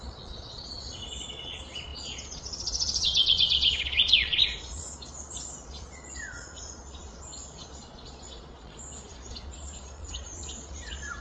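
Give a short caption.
Birds calling over a steady background of high insect and bird chirping.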